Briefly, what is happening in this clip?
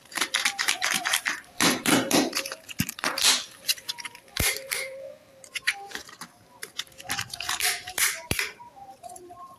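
Plastic chocolate egg being handled and opened: crinkling and tearing of its plastic wrapper and foil seal, in several spells of rustling and clicks with short pauses between.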